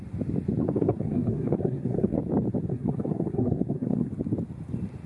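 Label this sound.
wind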